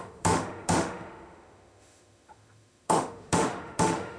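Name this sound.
hammer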